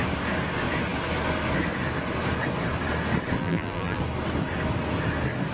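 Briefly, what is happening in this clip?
Steady engine and road noise of a vehicle driving at highway speed in strong wind, with a low hum underneath.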